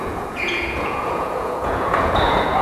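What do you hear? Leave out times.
Badminton rackets striking shuttlecocks.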